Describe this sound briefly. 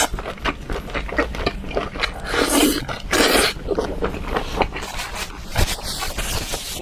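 Close-miked wet chewing and mouth clicks of a person eating whole octopus in a sticky spicy sauce.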